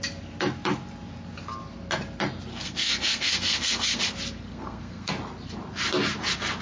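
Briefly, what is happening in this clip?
Claw hammer striking a wood chisel into a timber rudder blank, cutting a notch.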